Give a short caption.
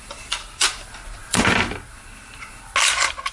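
Hard, aged plastic parts of a BMW E36 fuel pump assembly clicking and knocking as the old pump is pried and worked loose from its sending-unit bracket: a handful of sharp clicks.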